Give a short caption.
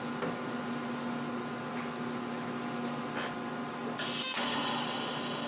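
Wire-feed welder tack-welding steel flat bar.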